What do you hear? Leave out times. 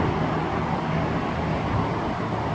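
EMD G-16 diesel shunting locomotive running in the distance.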